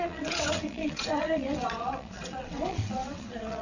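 A woman talking, her words not made out, with two sharp clicks in the first second or so.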